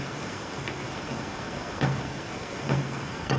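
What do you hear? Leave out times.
Light, sharp clicks and taps of hands handling a water-filled plastic bottle, about six at uneven intervals, as a mesh net is fixed over its mouth with a rubber band and the bottle is gripped.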